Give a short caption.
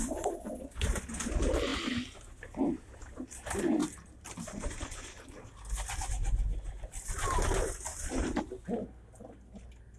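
Domestic pigeons cooing in a loft, with short low calls repeating on and off. Several louder noisy bursts break in.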